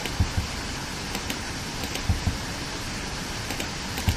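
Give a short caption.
Scattered clicks of a computer mouse and keyboard, often in pairs a moment apart, over a steady faint hiss.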